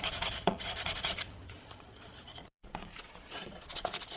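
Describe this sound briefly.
Sandpaper rubbed by hand over the plastic motor housing of a Makita HM 0810 hammer drill in quick back-and-forth scrubbing strokes, pausing now and then.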